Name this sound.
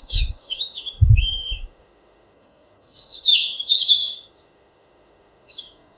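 songbird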